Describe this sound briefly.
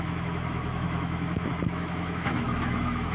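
JCB 3DX backhoe loader's diesel engine running steadily while the backhoe arm works.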